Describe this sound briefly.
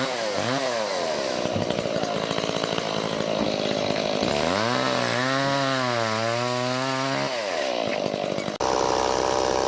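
Petrol chainsaws revving and cutting logs, the engine pitch rising and falling as the saws bite into the wood and free up again.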